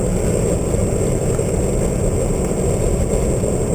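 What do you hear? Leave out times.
Steady rush of road and wind noise from a moving vehicle, heard from inside the cab.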